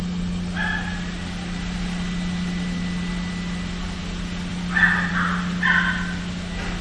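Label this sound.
hum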